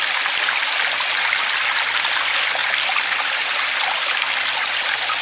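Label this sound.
waterfall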